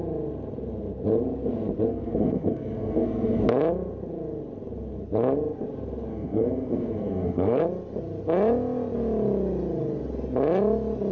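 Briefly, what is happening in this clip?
Infiniti Q50's 3.7-litre V6 revved in quick throttle blips through an Ark Grip cat-back exhaust with stock cats, with about a dozen sharp revs, each falling straight back to idle.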